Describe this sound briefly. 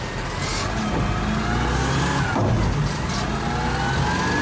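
Garbage truck's natural-gas engine running and revving up to work the hydraulics as the Curotto-Can arm lowers, with a whine that rises, holds and falls away.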